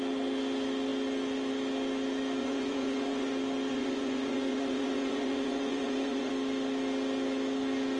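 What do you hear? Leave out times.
Homemade CNC router running a cutting program: the router spindle motor gives a steady high-pitched whine with many overtones that holds even throughout.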